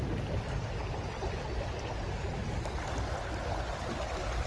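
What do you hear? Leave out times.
Small brook flowing steadily, an even rush of running water, with a few faint ticks here and there.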